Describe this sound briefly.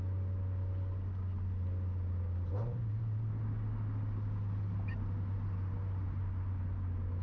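Turbocharged 2013 Scion FR-S flat-four engine and road noise heard from inside the cabin: a steady low drone while driving.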